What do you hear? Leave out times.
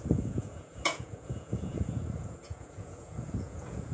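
Kitchen utensils and dishes clinking and knocking against a frying pan, a few sharp clinks.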